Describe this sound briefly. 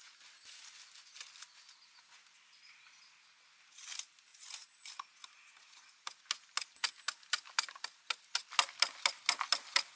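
Insects.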